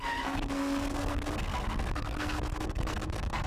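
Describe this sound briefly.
Drift car's engine revving hard, its pitch climbing and dropping back again and again, with tyres skidding on the pavement.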